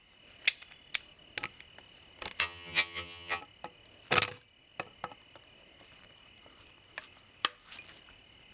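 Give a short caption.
Irregular metal clanks and knocks as vice grips clamped on the stuck driveshaft centering bushing are wrenched back and forth against the Cardan shaft flange to peel the bushing out.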